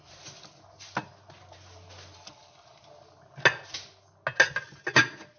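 Metal clanking against a stainless steel cooking pot: a single clank, then a quick run of sharp clanks near the end, each ringing briefly.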